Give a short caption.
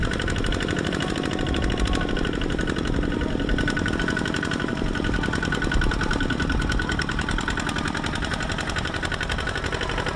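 Single-cylinder diesel engine of a two-wheel walking tractor chugging steadily under load as it hauls a trailer of rice sacks through deep mud.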